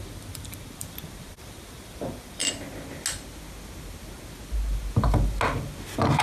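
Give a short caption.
Light clicks and knocks of an angle grinder's metal gear-head parts being handled: the gear cover with its bevel gear lifted off the greasy gearbox and a cover and spindle assembly seated back onto the aluminium housing. Scattered sharp clicks.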